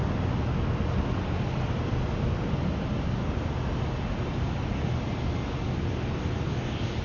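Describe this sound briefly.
Jet airliner engines running at an airport, a steady rumble with a faint high whine.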